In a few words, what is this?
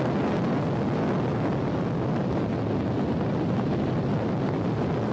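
car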